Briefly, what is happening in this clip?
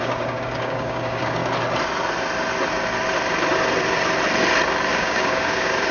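Benchtop drill press running with a 1-inch Forstner bit boring a shallow flat-bottomed countersink into a wooden board: a steady motor hum under the scraping of the cut.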